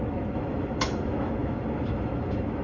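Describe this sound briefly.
Beef and marinade cooking in a skillet over a gas burner, the liquid boiling off with a steady bubbling hiss. A few sharp clicks of a spatula against the pan break through it.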